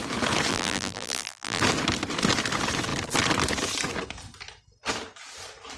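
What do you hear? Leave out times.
Plastic bag crinkling and rustling as handfuls of expanded clay pebbles and perlite are scooped out and poured into potting mix, with small crunches and clicks of the grains, in irregular spurts with short pauses.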